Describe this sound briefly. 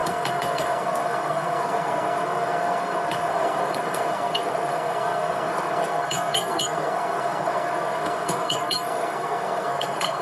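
Steady hiss of a propane gas forge burner.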